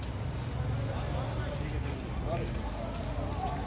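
Indistinct voices of several men talking, over a steady low rumble.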